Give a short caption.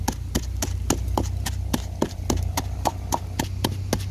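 Wooden pestle pounding salt and red chilies in a wooden mortar.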